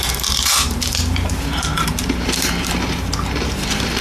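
Crunching and chewing of a Chico Stick, a crunchy peanut butter and toasted coconut candy, with one loud crunch just under a second in and smaller crunches after.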